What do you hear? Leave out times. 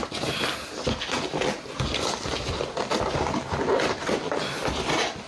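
Cardboard shipping box being torn open by hand.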